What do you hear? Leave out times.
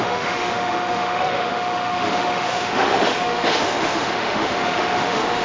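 Toronto subway train running on open-air track as another subway train passes close alongside: a steady rumble of wheels on rail, a constant high tone over it, and a few faint clicks.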